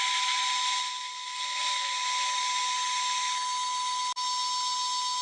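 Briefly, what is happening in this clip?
Small metal lathe running with a steady high whine and a cutting hiss as a drill bit bores out a metal bushing. The lathe stops and starts several times, with short clicks and handling noises in the pauses.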